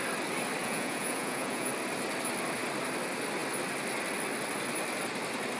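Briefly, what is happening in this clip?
Steady rushing machine noise from a CO2 laser marking machine engraving leather, with a constant thin high-pitched whine.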